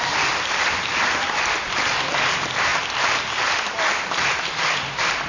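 Audience applauding in a theatre, the clapping at times falling into a steady beat of about three claps a second.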